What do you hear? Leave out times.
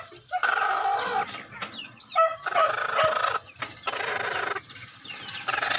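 Brooding mother hen calling from her nest in a wire cage.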